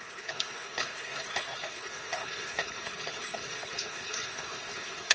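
Hand-cranked winch reeling in a lure line, its mechanism clicking irregularly several times a second, with two sharper clicks near the end.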